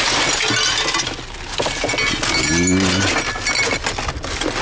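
Steel scrap pieces clinking and rattling as they are picked up and handled from a curbside pile, with metallic ringing, busiest in the first second. A short rising pitched sound comes about three seconds in.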